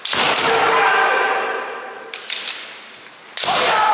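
Bamboo shinai strikes in a kendo bout: a sharp crack about a quarter second in and another just before the end, each followed by a long, held kiai shout. Two lighter shinai clacks fall in between.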